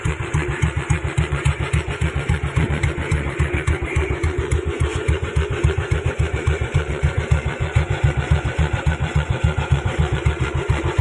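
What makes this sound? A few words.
motorcycle engine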